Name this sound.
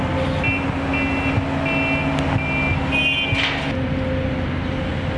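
construction machinery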